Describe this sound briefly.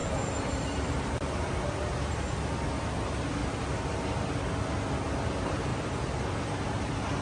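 Steady mechanical din of a hot rolling mill's roll stands and drives rolling a red-hot steel bar.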